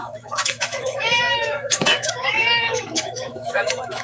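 A cat meowing twice, two drawn-out calls that rise and fall, about a second apart, with clicks of someone chewing around them.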